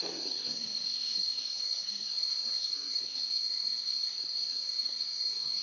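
A chorus of cicadas making a steady, high-pitched drone that holds one pitch without a break.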